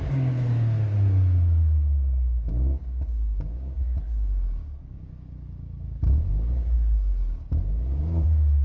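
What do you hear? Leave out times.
BMW F30 318i's turbocharged engine revved through a stainless-steel cat-back sports exhaust, heard at the tailpipes. It rises and falls in pitch over several revs, with a few sharp clicks between them.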